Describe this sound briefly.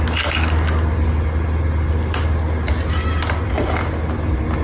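Steel chain and quick-links on a parrot play stand clinking in a few sharp, separate clicks as a green-winged macaw handles them with its beak.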